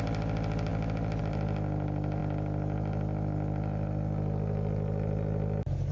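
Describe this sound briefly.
Subaru BRZ's 2.0-litre flat-four on a cold start, with a JDL unequal-length header and Invidia N1 cat-back exhaust.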